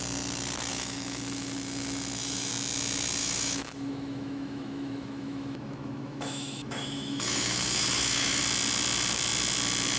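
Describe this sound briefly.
AC TIG welding arc on aluminum bicycle-frame tubes, tack-welding: a steady electric buzz with a hiss.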